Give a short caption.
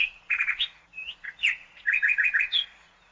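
Birdsong of quick chirps and short trills.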